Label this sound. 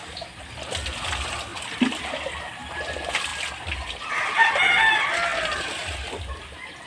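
rooster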